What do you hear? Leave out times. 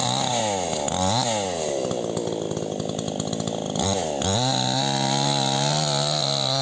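A petrol chainsaw running at high revs as it cuts into the trunk of a rubber tree.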